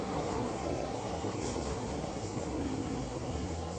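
An RET SG2 metro car running at speed, heard from inside: a steady rumble of wheels on rails with faint steady tones over it.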